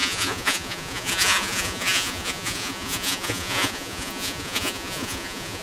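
Sheets of collage paper rustling and sliding as they are handled and laid on a journal page: a quick run of soft rustles in the first couple of seconds, then a few scattered ones.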